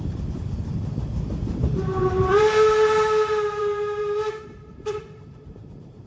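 Steam whistle of a Saxon VII K narrow-gauge steam locomotive: one long blast of about two and a half seconds that rises slightly in pitch as it opens, then a short toot. Before the whistle, the train's low rumble as it rolls along the track.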